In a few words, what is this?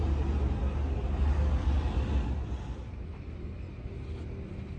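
ambient noise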